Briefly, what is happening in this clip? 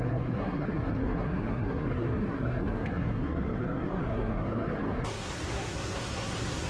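Loud, steady rush of a waterfall heard up close, a dense roar of falling water.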